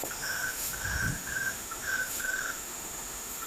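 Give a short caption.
Steady high buzz of insects such as crickets or cicadas.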